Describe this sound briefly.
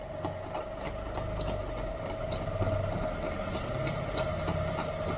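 Bench drill press running with its bit cutting through a stainless steel spoon-lure blank.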